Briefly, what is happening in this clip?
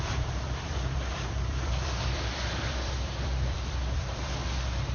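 Fast ferry under way: a steady low engine rumble beneath rushing wind and water noise from the bow wave.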